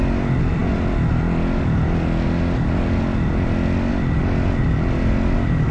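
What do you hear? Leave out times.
Dirt bike engine running steadily while the bike is held in a long wheelie, the revs rising and dipping as the throttle is worked.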